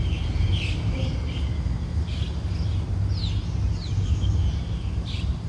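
Birds chirping, with a few quick sweeping calls about halfway through, over a steady low rumble.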